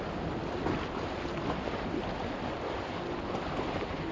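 A shallow, rocky creek rushing over its riffles, a steady wash of flowing water, with wind buffeting the microphone.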